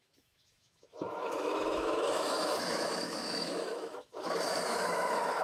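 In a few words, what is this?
machete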